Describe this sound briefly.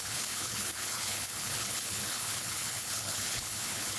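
Chicken pieces and freshly added almond paste sizzling steadily in a hot non-stick wok, stirred with a spatula.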